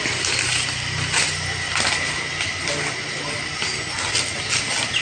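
Footsteps and rustling through undergrowth and dry leaves, with scattered short snaps, over a steady high tone and a low hum.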